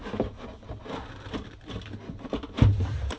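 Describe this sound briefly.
Handling noise as a diesel air heater unit is worked loose and lifted out of its wooden compartment: irregular knocks, scrapes and rubbing of the housing against the plywood.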